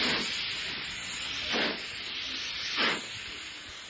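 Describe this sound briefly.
Dubbed recording of a steam locomotive. First a steady hiss with a few faint quick chuffs.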